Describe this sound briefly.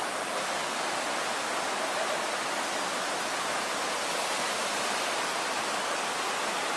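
Mountain stream rushing and splashing over boulders in a steady white-water roar.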